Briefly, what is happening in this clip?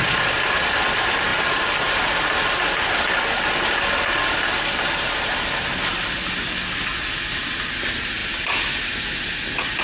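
Wells 8-M-42 horizontal band saw running: a steady whir with hiss, a high whine and light ticking.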